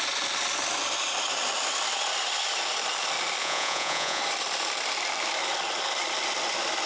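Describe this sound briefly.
Cordless battery-powered mini chainsaw running at full speed and cutting through a tree branch, starting suddenly and holding a steady, even sound throughout, with only a little hesitation in the cut.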